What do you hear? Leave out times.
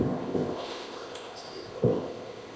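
Indistinct murmur of voices and gear-handling knocks in a large, echoing hall.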